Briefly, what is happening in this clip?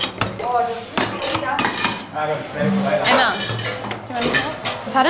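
Dishes and cutlery clattering and clinking in many quick, irregular knocks, as a dinner table is cleared after a meal.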